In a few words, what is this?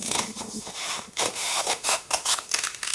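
scissors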